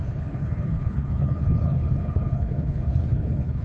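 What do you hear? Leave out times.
Vehicle ferry's engine running steadily: a deep, even rumble with a faint steady hum above it.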